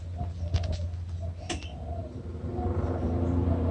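Portable fridge switched on as the load for a battery discharge test, running with a steady low hum that grows louder about two and a half seconds in. Faint short cooing notes repeat in the background.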